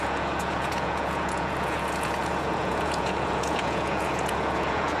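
Steady road and engine noise inside a moving car's cabin, with a few faint ticks.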